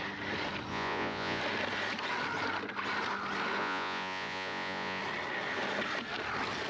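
HPI WR8 Flux RC rally car driven hard, its brushless electric motor whining and rising and falling in pitch with the throttle, over a steady rush of tyre noise.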